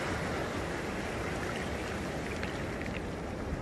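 Rough storm surf breaking and washing up the beach: a steady, unbroken rush of water noise.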